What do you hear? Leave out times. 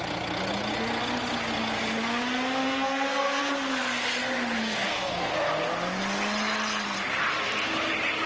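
Drift cars on the track, their engines revving up and down in long rising and falling sweeps.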